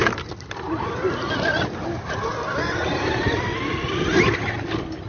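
Electric RC monster truck's motor whining, its pitch rising and falling with the throttle as it drives off across grass, with a sharp knock about four and a half seconds in.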